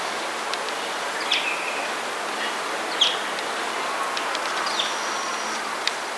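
Eurasian tree sparrow chirping: three short, slightly falling chirps spaced a little under two seconds apart, over a steady background hiss.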